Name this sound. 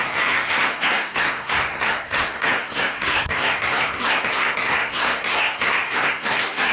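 applause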